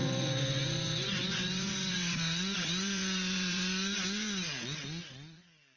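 Stihl MS 261 two-stroke chainsaw cutting through a log, its engine pitch wavering under load. About four and a half seconds in, the revs fall away and the sound fades out.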